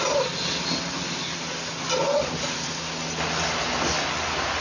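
Sliced bell peppers and onions sizzling in a frying pan, with a metal spoon scraping and knocking against the pan twice as the vegetables are stirred.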